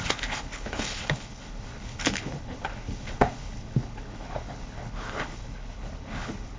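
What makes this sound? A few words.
plastic wrap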